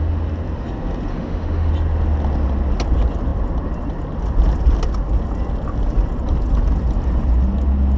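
Car cabin noise while driving with a window open: a low road rumble with wind buffeting, and a few light clicks and rattles.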